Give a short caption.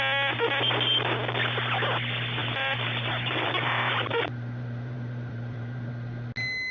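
Whirlpool over-the-range microwave running with a foil-wrapped steel tool inside: a steady hum under loud crackling and short buzzing bursts of arcing from the aluminium foil.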